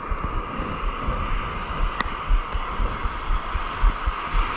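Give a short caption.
Surf washing and rushing around a wading angler, with wind buffeting the microphone.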